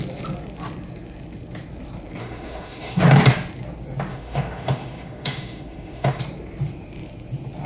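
A few scattered knocks and clicks over a faint steady hum, the loudest a short thump about three seconds in.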